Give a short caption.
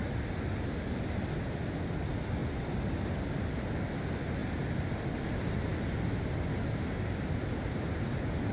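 Sea surf washing against a rocky shore.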